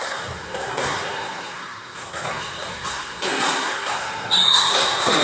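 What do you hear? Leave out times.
A table tennis rally: the ball clicks rapidly back and forth between bats and table, with short breaks between points.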